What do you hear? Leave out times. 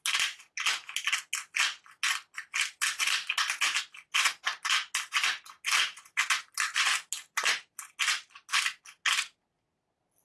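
Twist-top pink salt grinder grinding salt crystals.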